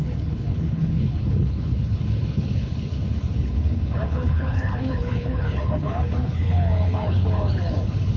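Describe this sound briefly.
Engines of a column of 1960s-era Soviet vehicles approaching, led by a GAZ-69 jeep.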